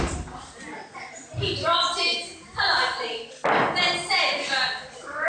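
A heavy thump on the hollow stage platform just after the start, followed by a second, sharper knock about three and a half seconds in, with voices in between.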